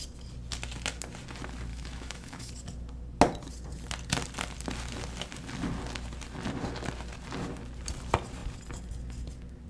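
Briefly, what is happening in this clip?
Halves of blue-dyed NEXO gym chalk blocks being crumbled and broken by hand: irregular sharp cracks and snaps, about a dozen loud ones, over a continuous soft crunching and crumbling of the chalk.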